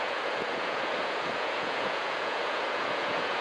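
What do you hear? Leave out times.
Ocean surf breaking along a beach, a steady unbroken wash of noise.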